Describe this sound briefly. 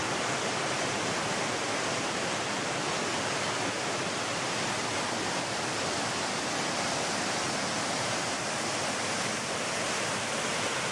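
Mountain torrent pouring over rocks and a small waterfall: a steady, unbroken rush of water.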